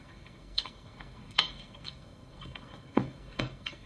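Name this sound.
chewing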